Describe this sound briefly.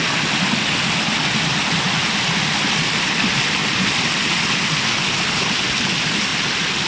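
Shallow stream running and splashing over rocks: a steady rush of water.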